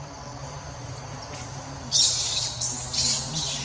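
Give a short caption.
A steady low hum.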